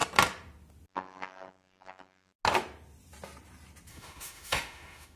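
Sharp clicks and rustling of a clear plastic packaging tray and SSDs being handled. Between about one and two and a half seconds in, the sound drops to dead silence holding a faint steady buzz.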